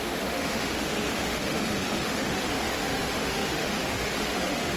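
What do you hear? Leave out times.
Automatic car wash tunnel running: a steady rush of spraying water and machinery.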